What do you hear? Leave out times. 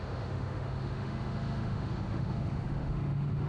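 Diesel locomotive of a New Jersey Transit train approaching, its low engine hum growing steadily louder.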